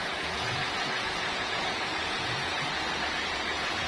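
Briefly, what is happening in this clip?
Band sawmill machinery running: a steady rushing noise with a low rumble underneath.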